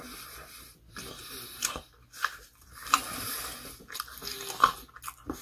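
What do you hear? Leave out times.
Chewing and biting pizza crust close to the microphone: irregular crunches and mouth sounds with short pauses between them.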